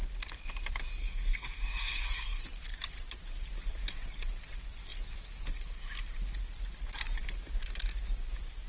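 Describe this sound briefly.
Wind rumble on the microphone of a fishing kayak at sea, with water washing against the hull and scattered sharp clicks and knocks of gear on the deck.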